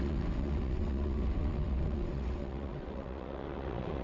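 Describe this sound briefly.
Steady low rumble of a car's cabin as the car rolls slowly along a ferry's car deck.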